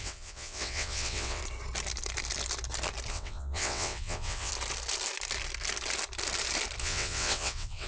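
Clear plastic packaging bag crinkling and rustling as a new laptop battery is handled and slid out of it, with brief pauses about three and a half seconds in and near the end.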